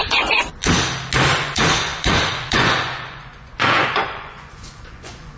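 Hammer blows on a bent metal door hinge from a John Deere Gator, about two a second, each ringing briefly, stopping about four seconds in: the hinge is being straightened in a vice.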